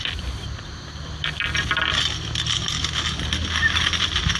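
A white cane's tip hitting a concrete sidewalk: two sharp taps about a second apart, then a steady light rattling and clicking as the tip sweeps along the pavement.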